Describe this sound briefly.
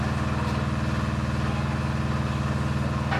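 Steady, loud machinery hum with several constant low tones in a lifeboat's engine room; it does not come from the main diesel engines, which are shut down. A few faint knocks sound over it, one sharper than the rest.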